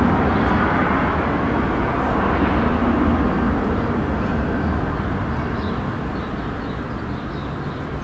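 Jet noise of an Ilyushin Il-76MD's four D-30KP turbofan engines on landing approach: a steady low rumble that slowly fades as the aircraft moves away.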